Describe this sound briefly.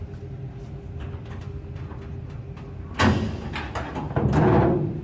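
Hood of a 1956 Chevrolet pickup being opened.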